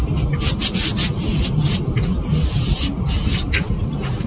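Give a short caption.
Hand rubbing strokes on a wooden door as stain is worked into the wood, an irregular run of short scuffs over a steady low rumble.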